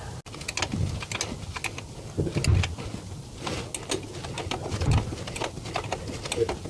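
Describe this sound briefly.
Small spanner clicking and clinking on the clamp bolts of a fuel filter's mounting brackets as they are tightened: irregular light ticks.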